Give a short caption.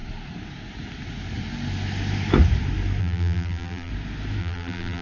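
A motor vehicle approaching and passing on the street.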